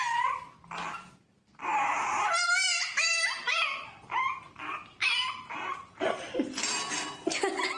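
Puppy crying in a string of high, wavering whines and yelps, with a brief pause about one and a half seconds in.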